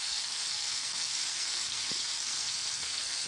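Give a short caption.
Whole pomfret frying in hot oil in a pan, a steady sizzle.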